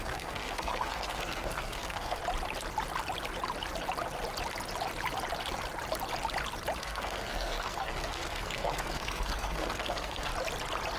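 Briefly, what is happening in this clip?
Water running in a steady, even trickle.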